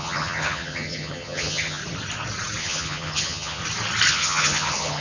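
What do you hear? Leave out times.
Dry fallen leaves faintly crackling and rustling as a baby long-tailed macaque paws and steps about in the leaf litter. The crackles come irregularly.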